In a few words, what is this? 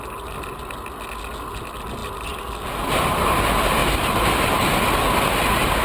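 wind noise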